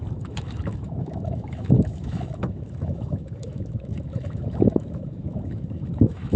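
Wind on the microphone and sea water washing around a small outrigger fishing canoe, with a few short knocks.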